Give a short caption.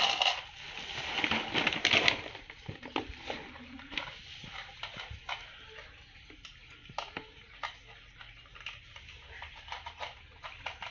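Dry cat kibble poured from a plastic bag into a plastic bowl.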